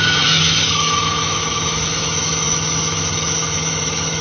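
CNC lathe drilling with a replaceable-tip (indexable tip) drill: the spindle turns the workpiece while the drill cuts into its end face. The result is a steady machine hum with high whines over a noisy cutting hiss. The highest whine cuts off near the end.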